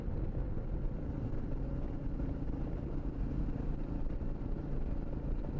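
Royal Enfield Meteor 350's single-cylinder engine running steadily while riding at cruising speed, heard under a dense, even rumble of wind noise.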